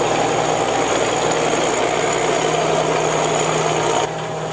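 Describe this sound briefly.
Tracked combine harvester running while cutting grain: a steady engine drone mixed with the rushing noise of the threshing machinery.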